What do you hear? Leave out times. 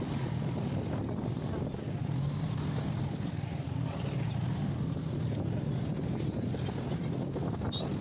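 Wind rumbling steadily over the microphone of a moving motorcycle, with the motorcycle's engine running and street traffic underneath.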